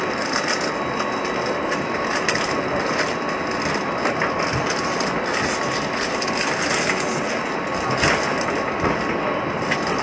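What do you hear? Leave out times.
Steady airliner cabin noise inside an Airbus A320.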